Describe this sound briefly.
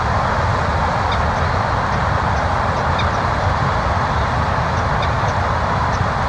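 Steady rushing of a river, even and unbroken.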